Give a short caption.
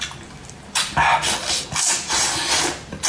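Close-miked wet eating sounds: sucking, slurping and chewing on pieces of braised anglerfish, in several short irregular bursts.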